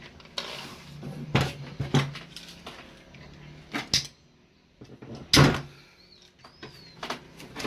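Sharp metal clicks and clanks of hand tools at a bench vise: locking pliers are clamped and worked on a handbrake cable terminal to pull out trapped leftover metal. About nine separate knocks, the loudest about halfway through, over a low hum in the first half.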